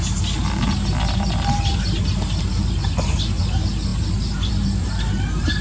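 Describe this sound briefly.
Outdoor background of a steady low rumble with faint, scattered short bird chirps and a thin, steady high tone.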